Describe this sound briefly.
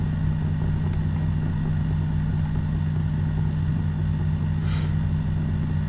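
A steady low hum, with a few faint clicks.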